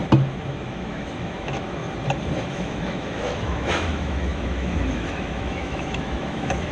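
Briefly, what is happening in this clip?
Large Mazak manual lathe running, its spindle turning a big stainless steel workpiece, with a steady machine hum.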